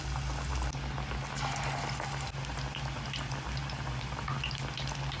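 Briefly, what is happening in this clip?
Batter-coated bread sandwiches deep-frying in hot oil in a steel kadai.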